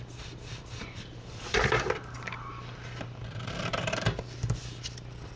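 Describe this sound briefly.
Hands working paper and small craft tools.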